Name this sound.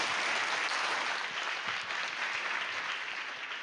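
audience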